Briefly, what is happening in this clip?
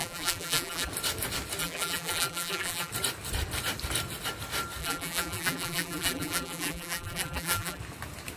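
Hacksaw cutting through a storm-broken jackfruit branch with quick, even back-and-forth strokes.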